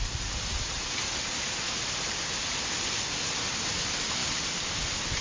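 Wind blowing: a steady rushing hiss, with gusts rumbling on the microphone near the start and again near the end.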